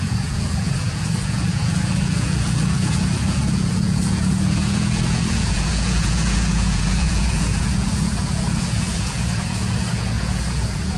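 Steady low rumble of an idling engine, deepening about halfway through, with a constant hiss over it.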